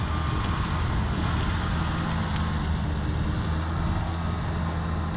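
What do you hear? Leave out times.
Farm tractor engine running steadily with a low, even hum as it plows a flooded rice paddy.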